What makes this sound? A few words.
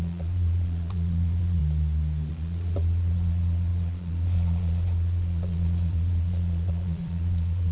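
hum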